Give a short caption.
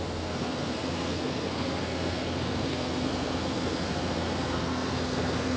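Steady machinery drone with a low hum, from ground-support equipment running beside a parked airliner.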